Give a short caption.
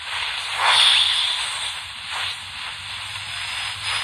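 Shortwave static from an Atlanfa portable world-band radio's speaker as its dial is tuned between stations: steady hiss with a faint hum, broken by several brief whooshing sweeps as the tuning passes over signals.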